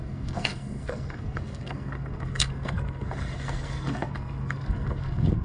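A small fishing boat rocking on rippled water, with water sounds, a steady low hum and a few sharp ticks.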